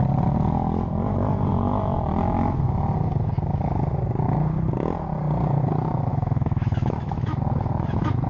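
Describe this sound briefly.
KTM 450 EXC enduro motorcycle's single-cylinder four-stroke engine running throughout.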